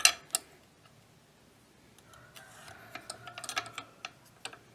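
A few sharp clicks of metal tools handled on a granite surface plate. Then, from about one and a half seconds in, a steel scribe scratching short marking lines into layout-dyed steel, with light ticks as it is lifted and set down.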